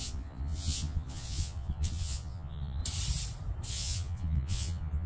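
Straw broom sweeping a porch floor: a run of brisk swishes, about one a second, over a steady low rumble.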